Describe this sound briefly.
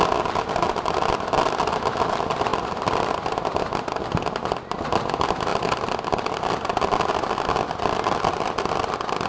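Firecrackers going off in a dense, unbroken crackle of rapid bangs, with a few louder single bangs standing out.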